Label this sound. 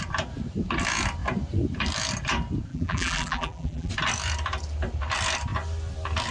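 ratchet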